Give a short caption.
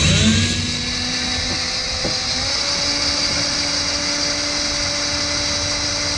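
Power drill running continuously as it bores into the steel frame of a Jeep TJ with an unlubricated high-speed-steel 1/4-20 drill-tap bit.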